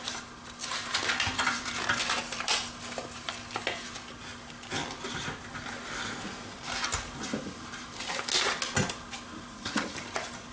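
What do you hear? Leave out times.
Self-adhesive Velcro tape being peeled from its backing paper and pressed down along a pedalboard rail by hand: quiet rustling and crinkling of the backing, with scattered light clicks and taps.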